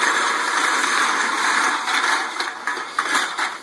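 A large clear plastic bag full of empty aluminium Diet Coke cans being grabbed and hoisted: loud plastic rustling with the cans clattering inside. It is steady for about the first two seconds, then breaks into shorter crinkles and clinks.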